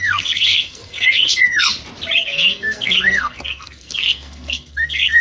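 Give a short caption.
Cage birds chattering and squawking: a dense, continuous twitter with many short calls that drop sharply in pitch, several in quick succession.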